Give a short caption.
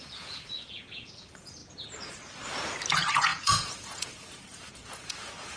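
A bird singing outside in short falling phrases, repeated several times.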